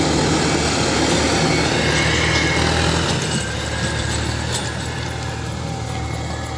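Massey Ferguson 5710 tractor's diesel engine running steadily under load as it pulls a disc harrow through the soil. It is loudest as it passes close, then fades from about three seconds in as it moves away.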